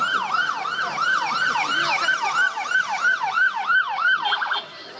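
Police motorcycle siren on the yelp setting: a loud, rapid rising-and-falling sweep repeating about three to four times a second. Shortly before the end it switches briefly to a faster pulsing tone, then cuts off.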